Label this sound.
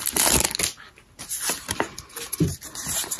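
foil wrapper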